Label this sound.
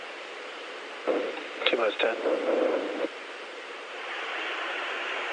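radio channel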